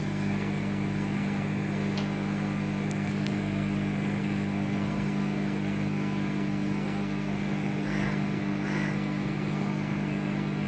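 Haier solo microwave oven running while it heats food, with a steady low hum.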